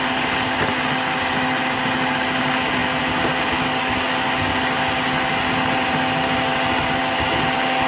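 Electric hand mixer running at a steady speed, its twin whisk beaters whipping cream in a glass bowl: an even motor hum with a few faint clicks.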